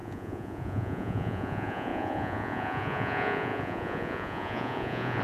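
A muscle car's engine running hard at a distance, its drone growing gradually louder as the car comes closer.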